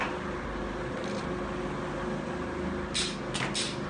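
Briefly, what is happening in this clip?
Filter press running with a steady machine hum.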